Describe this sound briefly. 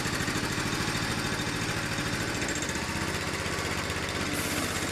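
Honda 8 hp single-cylinder engine on a Wacker CT36A walk-behind concrete power trowel, running as the trowel's blades turn on a concrete floor.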